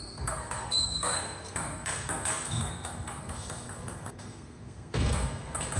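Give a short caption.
Table tennis rally.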